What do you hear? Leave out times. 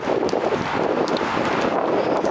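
Busy city street noise with wind buffeting the camera microphone: a dense, uneven rush dotted with many small clicks and knocks.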